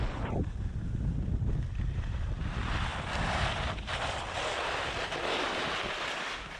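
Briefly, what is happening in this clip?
Wind buffeting the microphone of a pole-mounted action camera during a fast descent on a ski run.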